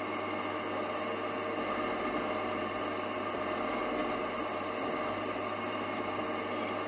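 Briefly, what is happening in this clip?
Milling machine running.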